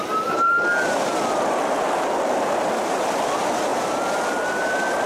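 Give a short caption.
Wailing siren of a fire-rescue boat.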